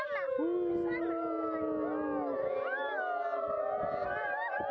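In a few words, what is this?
children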